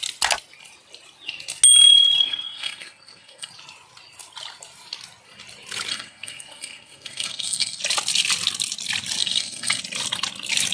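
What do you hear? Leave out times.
Water pouring from a pipe and splashing as whole dressed chickens are rinsed under it by hand.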